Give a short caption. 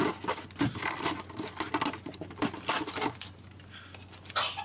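Cardboard box being handled and opened, with irregular tearing, scraping and rustling.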